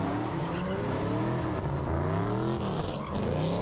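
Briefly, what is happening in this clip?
A car engine revving up and down over and over while its tyres squeal, as in a drift or donut run.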